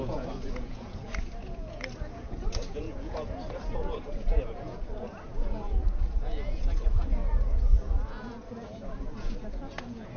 Soundscapes > Urban
Calpe Market 1
street, Tascam-DR-40X, chatter, people, spanish, voices, field-recording, market, wind-clipping-noise